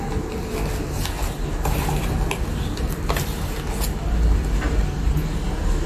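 A low steady rumble throughout, with scattered light clicks and rustles as a doll is worked loose from its cardboard and plastic packaging.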